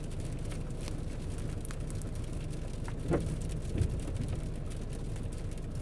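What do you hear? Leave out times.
Pontiac G6 engine idling steadily at about 770 rpm during a crankshaft position sensor variation relearn.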